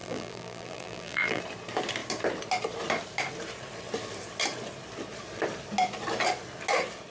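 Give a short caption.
A steel spoon stirring thick mutton curry in an aluminium pressure cooker, over a low sizzle of the masala frying.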